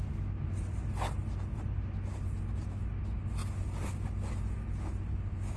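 Steady low outdoor rumble, with a few light rustles and knocks as plastic grocery bags are loaded from a shopping cart into a pickup truck's cab.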